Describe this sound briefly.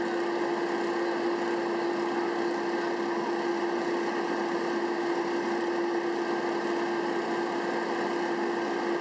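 A small engine running steadily at constant speed, loud and close, with a constant hum over a dense mechanical noise.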